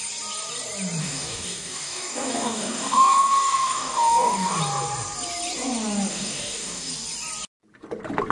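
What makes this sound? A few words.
animal roar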